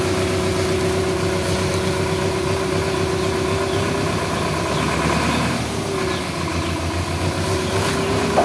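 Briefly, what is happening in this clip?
Sonalika tractor's diesel engine running steadily while it pulls a loaded tipping trolley.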